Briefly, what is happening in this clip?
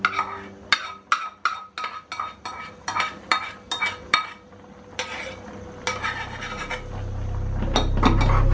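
A spatula scraping and knocking thick ground masala paste out of a metal mixer-grinder jar into a metal pan of chicken.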